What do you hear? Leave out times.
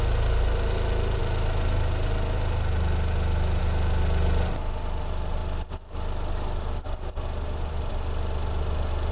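Toyota GR Yaris's 1.6-litre turbocharged three-cylinder engine idling steadily.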